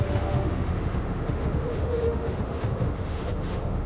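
A steady low rumble with a faint, held higher tone above it.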